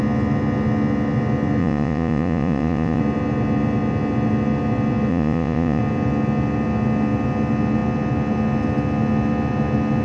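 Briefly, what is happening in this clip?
Airbus A321's CFM56-5B turbofan engines heard inside the cabin in the climb: a steady engine buzz of many held tones, deepest and strongest in the low range, over the rush of air.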